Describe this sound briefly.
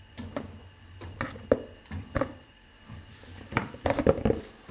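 Whole potatoes dropped one at a time into water in an aluminium pressure cooker.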